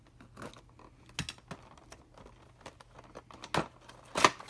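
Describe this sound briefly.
Cardboard packaging, its clear plastic window tray and a paper leaflet being handled and opened: irregular rustling, crinkling and small clicks.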